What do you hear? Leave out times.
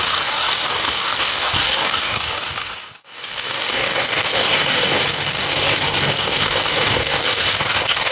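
Small shallow stream trickling steadily over stones and leaf litter.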